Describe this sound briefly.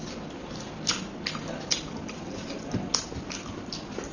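Close-up eating sounds of rice and chicken curry eaten by hand: wet chewing and mouth smacks with irregular sharp clicks and light knocks on a plate.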